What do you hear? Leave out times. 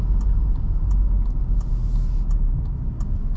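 Toyota Fortuner's 2.7-litre naturally aspirated four-cylinder petrol engine and tyre rumble while driving.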